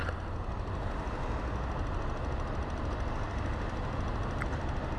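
Small Chinese motorcycle engine running at low speed, with a steady rumble of street traffic around it.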